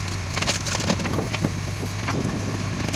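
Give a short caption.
JCB backhoe loader's diesel engine running steadily while its bucket digs and dumps red soil and stones, with scraping and clattering of earth and rocks throughout.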